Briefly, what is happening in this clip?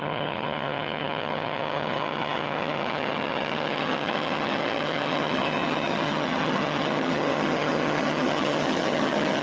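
Boeing 747-400 Dreamlifter on final approach, its four Pratt & Whitney PW4062 turbofans giving a whining roar that grows steadily louder as the freighter comes in low.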